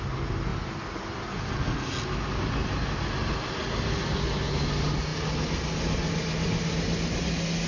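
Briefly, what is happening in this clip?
Sentinel 0-6-0 shunter hauling a brake van and a small tank locomotive slowly past, its engine running with a steady tone that rises a little.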